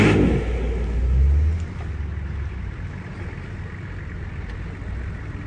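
Nissan Patrol's engine pulling under load as the 4x4 climbs a muddy forest track. It is a low rumble, loudest for the first couple of seconds and then quieter.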